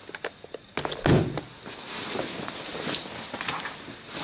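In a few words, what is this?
clothing rustle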